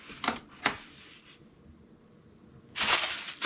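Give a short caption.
A taped cardboard shipping box being opened by hand.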